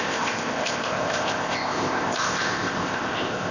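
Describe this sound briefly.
Three sharp badminton racket hits on a shuttlecock, spaced irregularly, over the steady murmur of a crowd in a large hall.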